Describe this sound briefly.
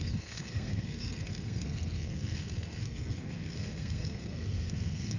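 Stick-welding arc crackling and sizzling steadily over a low steady hum, as the first pass is run around a flange-to-reducer joint.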